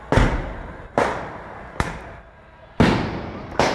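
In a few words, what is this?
firecracker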